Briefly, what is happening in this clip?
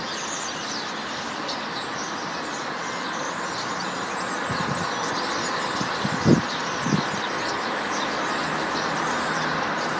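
Outdoor evening ambience: a steady background hiss with faint bird chirps.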